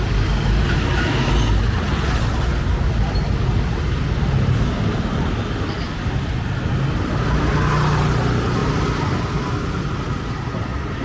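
Street traffic on a narrow city street: a motorcycle's engine passes close by near the start, with engine rumble carrying on and easing off toward the end.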